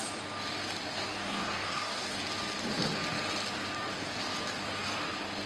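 Steady mechanical hum and hiss of a semi-automatic powder filling machine running, with a faint steady whine over it.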